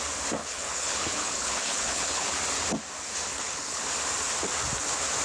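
Loud steady rushing noise with a few faint clicks, dipping briefly about two and a half seconds in.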